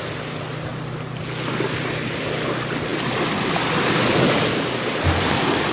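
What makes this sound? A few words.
ocean waves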